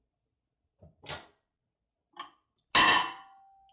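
Over-the-range microwave oven door opened. A sharp, loud latch clack is followed by a short metallic ring that fades over about a second, after a couple of softer handling sounds.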